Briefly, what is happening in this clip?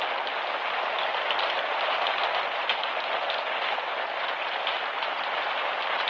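Steady rain falling: an even hiss dotted with scattered drops ticking, heard on an old soundtrack with no top end.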